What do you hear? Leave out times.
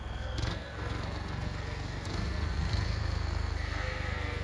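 Valtra A93 turbodiesel tractor engine running steadily with a low drone, while sheep bleat over it several times.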